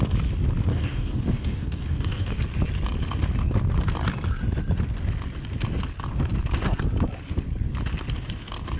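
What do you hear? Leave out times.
Wind buffeting an action camera's microphone over the rolling and rattling of a downhill mountain bike on a dirt trail.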